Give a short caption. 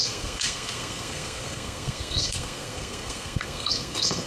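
A hand swishing and splashing in water inside a clay pot, washing frogs.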